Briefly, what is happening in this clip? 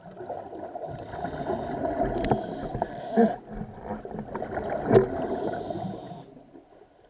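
Scuba diver's exhaled bubbles gurgling out of the regulator underwater, heard through an underwater camera.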